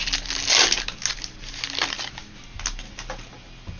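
Plastic wrapper of a Panini Donruss Optic Choice Baseball card pack being torn open and crinkled by hand. The crackling is loudest in the first second, then thins to lighter rustling.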